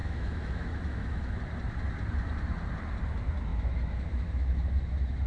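Steady street traffic noise at a road intersection: car engines and tyres with a continuous low rumble.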